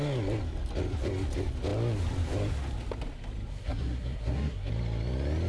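Suzuki GSX-R1000's inline-four engine revving hard under power off-road, its pitch rising and falling again and again as the throttle is opened and eased.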